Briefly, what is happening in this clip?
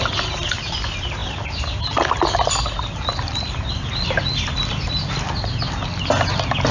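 Ducklings peeping in long runs of rapid, high chirps over a steady high whine. A few brief louder sounds come in between.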